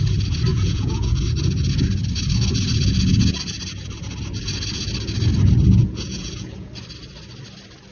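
Felt-tip marker rubbing across paper in colouring strokes. The strokes stop about three seconds in, and a short burst of strokes follows a couple of seconds later.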